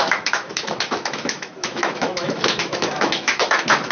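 Hands clapping and slapping, many sharp irregular hits in quick succession, with voices.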